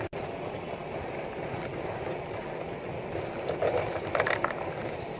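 Blended grape juice pouring in a thin stream onto a mesh strainer: a steady splashing trickle.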